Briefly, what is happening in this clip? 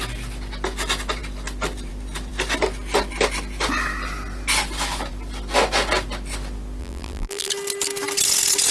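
Balsa wood parts being handled and sanded by hand at a workbench: light scrapes and knocks.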